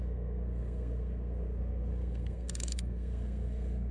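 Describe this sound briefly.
Steady low motor drone with a hum.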